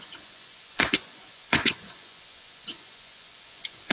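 Computer clicks picked up by an open microphone on a video call: two pairs of sharp clicks, about a second in and again just before two seconds, then one fainter click near three seconds, over a faint steady hiss.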